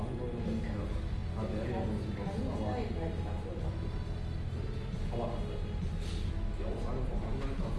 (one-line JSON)
{"title": "Markcafe, Templin, Deutschland - cafe ambience", "date": "2016-11-19 14:30:00", "description": "Templin, Marktcafe ambience before christmas\n(Sony PCM D50, OKM2)", "latitude": "53.12", "longitude": "13.50", "altitude": "62", "timezone": "GMT+1"}